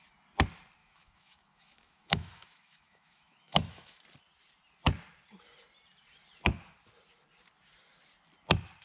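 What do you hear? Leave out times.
Axe chopping into the trunk of a standing tree.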